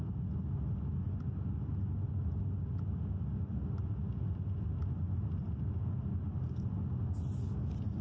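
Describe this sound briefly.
Audi D4's 4.0 TFSI V8, heard from inside the cabin, droning at low revs under light throttle while the tuned ZF 8HP eight-speed automatic is shifted up manually. The engine note steps down in pitch with each quick upshift.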